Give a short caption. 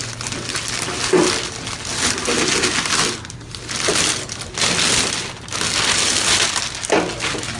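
Thin plastic bag crinkling and rustling in irregular bursts as it is pulled off a stainless steel toaster oven.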